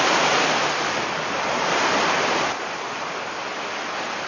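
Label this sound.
wind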